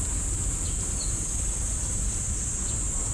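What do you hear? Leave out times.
Steady, high-pitched drone of insects.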